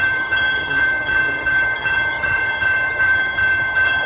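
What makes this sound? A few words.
crossing bell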